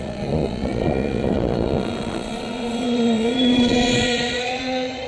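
Electric motor and 6x4 propeller of a foam RC J-20 model jet whining as it flies a close, low pass. The pitch rises about half a second in, then holds steady and is loudest around three and a half to four and a half seconds in. Wind rumbles on the microphone through the first half.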